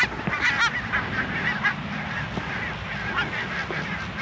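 A flock of geese honking, many short calls overlapping and repeating without a break, over a steady low rumble.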